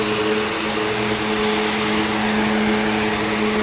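Steady machine hum: a low drone with a few higher tones over a light hiss, unchanging, with no cutting or strikes.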